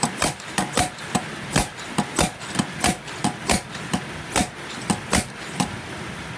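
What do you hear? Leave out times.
Slide-hammer injector puller.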